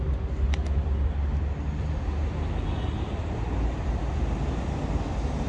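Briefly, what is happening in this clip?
Steady low outdoor rumble of street background noise.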